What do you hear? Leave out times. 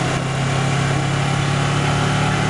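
Kawasaki Versys 650's parallel-twin engine running under way at a steady cruise.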